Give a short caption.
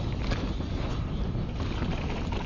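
Mountain bike riding fast down a dirt singletrack. Wind rushes on the camera microphone and the tyres rumble on the dirt, with short rattles and knocks from the bike over bumps.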